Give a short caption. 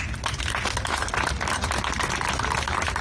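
A crowd applauding.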